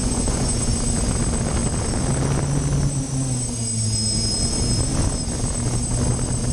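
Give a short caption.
A drone's motors and propellers running steadily, heard close from the camera mounted on it, their pitch rising and falling as it manoeuvres low over the ground.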